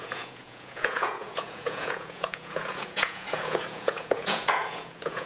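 Metal spoon stirring thick blended black-eyed-pea batter in a plastic bucket, with irregular clinks and scrapes against the bucket, mixing in a little added water to loosen the batter.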